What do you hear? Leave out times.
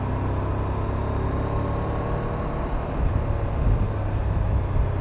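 Triumph Tiger 1200 Rally Pro's three-cylinder engine running on the move, its pitch rising and falling several times as the rider works the throttle and gears. Heavy wind rumble on the microphone sits under the engine.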